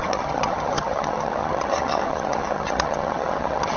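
Stylus scratching and tapping on a tablet surface while handwriting, a scattering of light ticks, over a steady background hiss.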